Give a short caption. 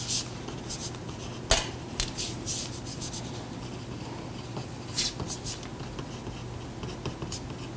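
Pen writing and scratching on paper on a table.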